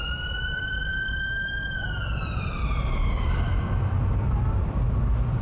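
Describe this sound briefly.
Ambulance siren wailing.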